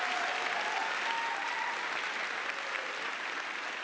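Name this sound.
applause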